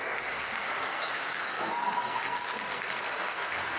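Spectators clapping and cheering during a futsal match, a dense patter of claps. About one and a half seconds in, a single high steady tone joins and holds for a couple of seconds.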